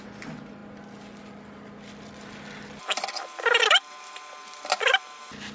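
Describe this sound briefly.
Plastic bubble-wrap packaging being handled.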